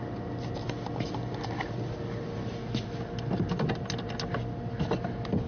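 Glove box of a 1974 Chevrolet Monte Carlo being opened: a few sharp clicks and knocks from the latch and lid in the second half, the loudest about three and a half seconds in, over a steady low hum.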